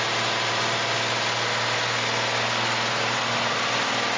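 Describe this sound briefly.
Csepel D566 6x6 army truck's diesel engine running at steady low revs while the truck crawls off-road through sand and mud.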